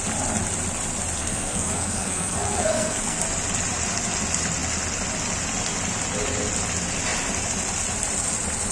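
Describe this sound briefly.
Prawn masala gravy with coconut milk simmering in an iron kadai: a steady sizzle and bubbling.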